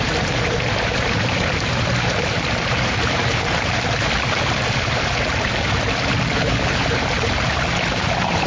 Taomi Line., Puli Township - The sound of water
The sound of water
Zoom H2n MS+XY